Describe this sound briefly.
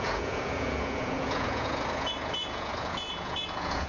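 Scania K420 coach's rear diesel engine idling steadily, heard close up beside the bus.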